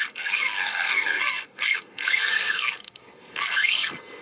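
Spinning reel's drag screaming as a hooked bull shark runs and strips line: a high whine that wavers up and down in pitch, cutting out briefly a few times as the shark pauses.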